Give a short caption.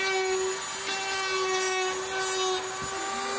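Handheld rotary tool running at steady high speed, a constant whine, its small burr scuffing the painted steel surface of a front door. The scratching keys the smooth paint so that filler putty will stick.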